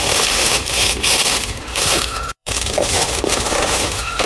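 Crinkling and rustling of plastic packaging as bagged fidget toys are handled; the sound cuts out completely for a moment about halfway through.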